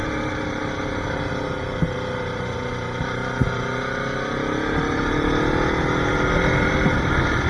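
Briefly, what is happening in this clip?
Yamaha YZF-R3's parallel-twin engine running as the bike is ridden at low speed, its pitch rising and falling several times as the rider accelerates and eases off.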